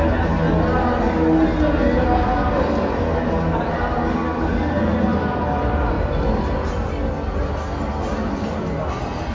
Rijeka, Croatia - Intro Outro 2017 - BEWARE LOUD AT 2:45min
Just walking through town on last day of 2016.
Radio Aporee 10 years celebration :)